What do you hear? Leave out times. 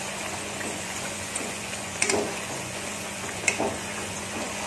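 Spinach pakoras frying in a wok of hot oil: a steady sizzling hiss. A few light metal clicks from the steel wire skimmer and fork as the pakoras are lifted out.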